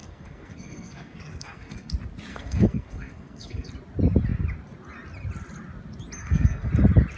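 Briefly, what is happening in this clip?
Morning birdsong: many birds chirping and singing in short high calls over a steady chorus. A few dull low thumps break in.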